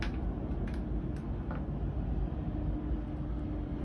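Steady low rumble with a few faint clicks and a faint steady hum.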